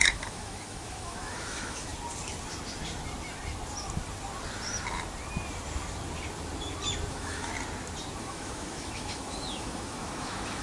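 Birds chirping and calling: scattered short chirps and squeaks, with a few short rising and falling whistles, and one brief loud shrill call just after the start.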